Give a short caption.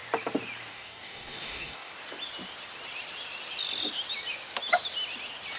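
Many songbirds singing and trilling in the riverside trees. Scattered single wooden knocks come from the oars working in the oarlocks of a small wooden rowing skiff.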